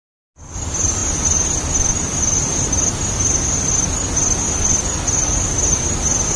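A steady high-pitched trill, typical of crickets, over low background hiss and rumble, starting about half a second in after a moment of silence.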